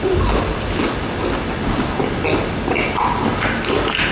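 A person biting into and chewing a plant-based fried chicken nugget: soft mouth sounds with scattered small crunches and clicks, a few sharper ones near the end.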